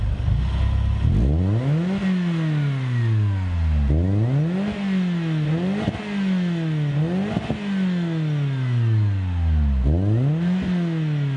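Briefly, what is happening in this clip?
Mini Cooper R56 engine exhausting through a Scorpion resonated cat-back exhaust, parked and revved over and over: each rev climbs in pitch and falls straight back.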